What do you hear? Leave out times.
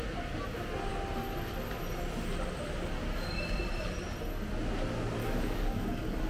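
Busy city street ambience: a steady low rumble of traffic with voices of passers-by mixed in.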